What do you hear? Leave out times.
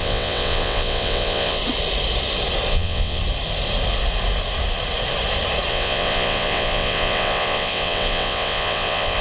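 Violet Bengal fire flare burning: quieter while the fuse burns.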